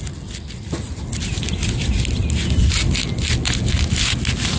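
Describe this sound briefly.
Outdoor rustling and crackling from movement among wet plants, with a low rumble on the microphone.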